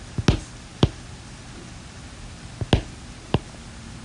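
Hard stylus tip clicking against a tablet screen during handwriting: about five sharp, faint taps at uneven intervals.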